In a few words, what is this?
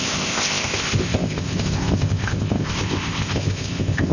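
wind noise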